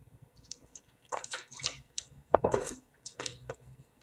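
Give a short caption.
Plastic water bottle handled while drinking: scattered crinkles and clicks of the plastic.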